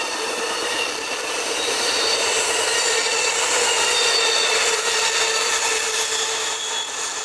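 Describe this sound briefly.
Amtrak Superliner double-deck passenger cars rolling past on the rails, a steady rush of wheels with high, sustained wheel squeal ringing over it.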